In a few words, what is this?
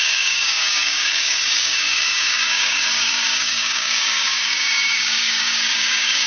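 circular saw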